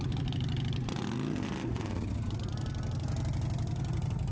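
A car engine running with a rapid, even exhaust rumble, its pitch rising and falling briefly about a second in.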